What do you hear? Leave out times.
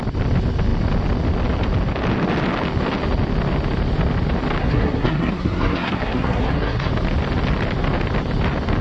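Wind buffeting the microphone over the steady engine and road noise of a vehicle moving at speed.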